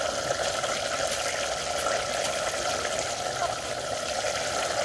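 Stew simmering in an aluminium pot over a wood fire: a faint, steady bubbling hiss with a few soft ticks.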